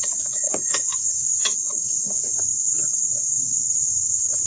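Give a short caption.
A steady high-pitched insect chorus.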